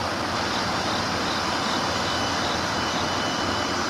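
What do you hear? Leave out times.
Steady rushing noise of electric freight locomotives standing in a rail yard, with short runs of faint high chirps now and then.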